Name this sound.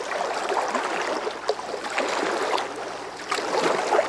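water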